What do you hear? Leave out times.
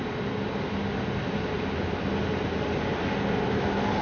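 Freight train of hopper wagons passing on the rails.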